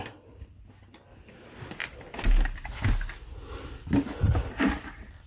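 Scattered plastic clicks and knocks as a Dyson Ball vacuum's clear dust bin is handled, with a dull thump about two seconds in.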